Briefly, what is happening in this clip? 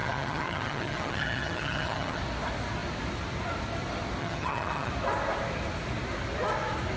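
Dogs barking and yipping in short bursts.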